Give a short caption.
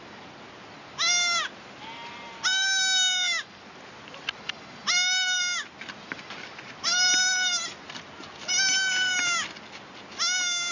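A goat bleating over and over.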